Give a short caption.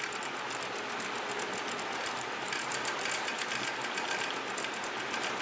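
Homemade tabletop CNC pen plotter running under computer control. Its motors drive the pencil carriage along the axes with a continuous buzzing chatter of fine, rapid steps, which shifts in pitch and loudness each time the moves change.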